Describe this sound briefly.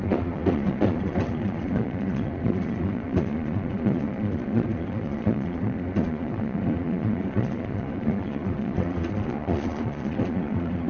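Passenger train running along the line, heard from inside the carriage: a steady low rumble, with wheels clacking sharply over the rails now and then.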